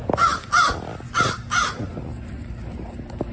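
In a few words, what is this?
animal call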